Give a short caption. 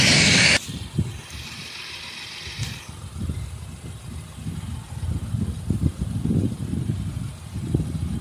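Jet airliner's engines: a faint whine falling in pitch.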